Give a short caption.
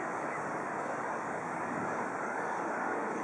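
A steady rushing noise that holds at one level throughout, with no distinct events standing out.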